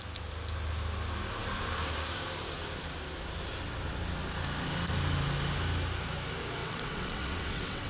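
Chewing picked up close on a clip-on microphone, a low muffled sound that swells and fades, with small sharp crackles from prawn shells being peeled apart by hand.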